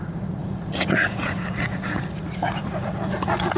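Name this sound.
dog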